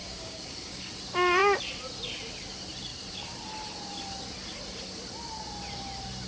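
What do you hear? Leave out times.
Wild grassland ambience.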